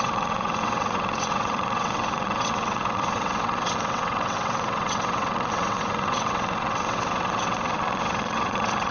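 A steady mechanical whirring hum with faint scattered clicks.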